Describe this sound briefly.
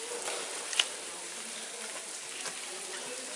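Steady patter and hiss of water dripping and falling inside a wet volcanic cave, with scattered louder single drips.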